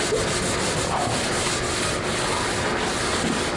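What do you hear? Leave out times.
Cloth rubbing boiled linseed oil into stripped bare wood of a piano part: a steady hiss of repeated back-and-forth strokes.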